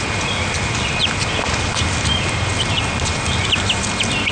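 Young chicks peeping: scattered short, high peeps, coming more often near the end.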